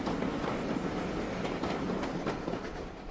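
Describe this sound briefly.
Steam-hauled passenger train heard from on board a carriage running along the line.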